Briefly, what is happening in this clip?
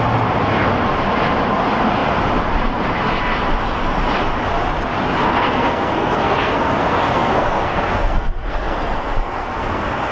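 Air Canada Boeing 737 MAX jet engines at takeoff power as the airliner rolls and climbs away: a loud steady roar with a low rumble and a whine that slowly falls in pitch.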